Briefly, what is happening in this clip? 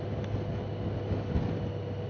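Honda Gold Wing motorcycle under way, its flat-six engine running steadily under wind and road noise.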